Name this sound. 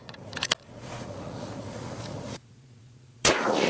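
rifle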